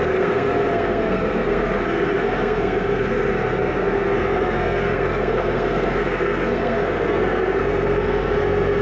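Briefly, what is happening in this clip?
Ford Ranger ute's engine running under load at low speed while towing a heavy caravan out of a mud bog.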